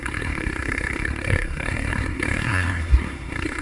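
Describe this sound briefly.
Dirt-bike engine running.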